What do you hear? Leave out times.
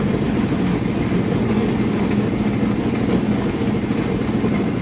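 A motor running steadily with a low, even hum.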